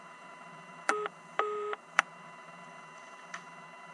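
Telephone line tone right after the call ends and is hung up: two short beeps about a third of a second apart, followed by a sharp click, over a faint steady line hum.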